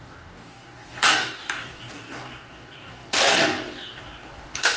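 Break-barrel spring-piston air rifle being worked and fired. A clack about a second in as the barrel is snapped shut, then one shot a little after three seconds, the loudest sound here, and two shorter clacks near the end.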